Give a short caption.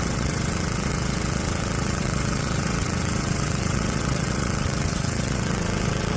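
Bolens ST110 garden tractor's engine running loud and steady during a test drive, its pitch shifting slightly now and then.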